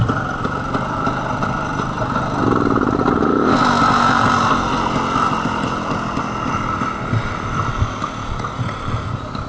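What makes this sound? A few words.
motorcycle engine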